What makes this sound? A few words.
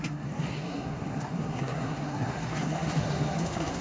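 engine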